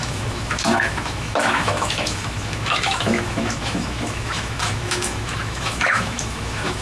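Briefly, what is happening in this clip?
Ducklings swimming and dabbling in a bathtub of water: scattered small splashes and drips.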